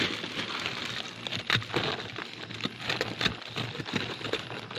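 Irregular crackling and scraping with many sharp clicks as a stingless bee nest is broken open to get at the honey.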